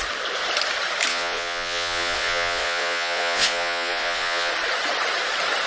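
Steady rush of water from a small stream running over a riffle, with a couple of faint clicks about a second and a half and nearly three and a half seconds in.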